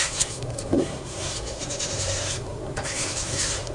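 Paint being rubbed across a paper index card: several dry, scratchy rubbing strokes with short breaks between them.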